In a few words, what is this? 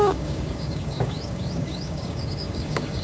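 cat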